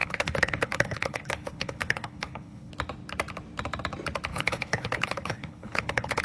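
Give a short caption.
Canoe mechanical keyboard with stock Holy Panda tactile switches and Signature Plastics SA-profile keycaps, typed on in quick continuous runs of keystrokes, broken by a few brief pauses.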